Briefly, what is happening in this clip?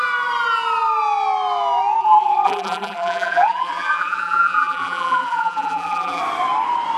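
Fire engine siren wailing in repeated rising and falling sweeps.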